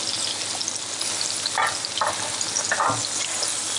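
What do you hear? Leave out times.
Floured veal cutlets sizzling steadily in hot oil and butter in an aluminium frying pan, with a few light clicks of a fork against the pan as a slice is lifted to be turned.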